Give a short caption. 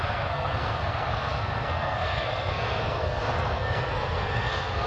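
Airbus A330's jet engines whining at low power.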